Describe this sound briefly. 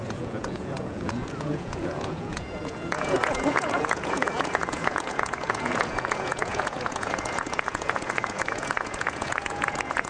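Crowd of spectators applauding.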